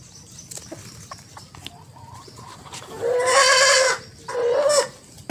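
An animal calling three times: one long, wavering call about three seconds in, then two shorter calls.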